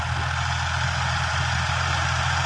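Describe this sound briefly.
A Fiat 480 tractor's three-cylinder diesel engine runs steadily under load, pulling a cultivator through the soil.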